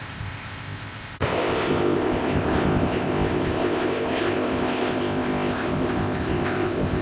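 Surf washing on the beach; then, with a sudden jump in loudness about a second in, the steady engine noise of a low-flying jet airliner passing overhead.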